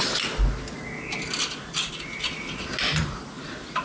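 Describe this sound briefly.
Steel hand tools working on a car's outer tie rod end: a wrench clinking and scraping on the joint and its nut.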